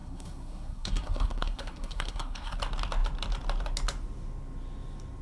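Computer keyboard typing: a few scattered key taps, then a quick, dense run of keystrokes lasting about three seconds that stops short near the end.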